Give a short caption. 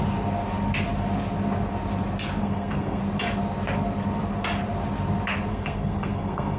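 Sponge gourd and mushrooms simmering in a frying pan under a steady hum, with scattered light clicks and taps as a seasoning jar is shaken and handled over the pan.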